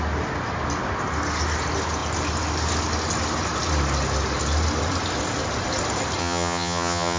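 Gasoline pouring from a small fuel can into an engine's fuel tank: a faint, steady trickle, over a low background hum.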